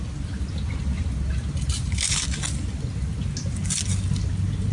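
Garden trowel digging into moist worm castings, with two short crunchy scrapes, about two seconds in and about four seconds in.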